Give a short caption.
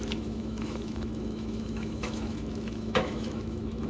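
Skillet of ground beef and egg noodles in a milky sauce sizzling and simmering while a spatula stirs through it, over a steady low hum.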